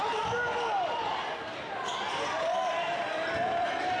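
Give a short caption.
Basketball play on a hardwood gym floor: short sneaker squeaks and a ball dribbling, over steady crowd noise and shouting voices that echo in the hall.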